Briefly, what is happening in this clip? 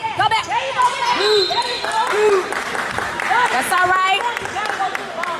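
Basketball game sounds echoing in a gym: a ball bouncing on the hardwood court, sneakers squeaking, and players and spectators calling out.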